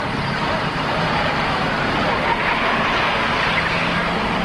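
Car engine running steadily as it cruises slowly past, over the dense noise of a large street crowd with the odd shout.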